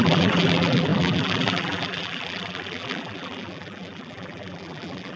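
The rumbling aftermath of an underwater mine explosion at sea, set off by a magnetic-mine sweep. It is loud at first, fades steadily over two to three seconds, then lingers at a lower level.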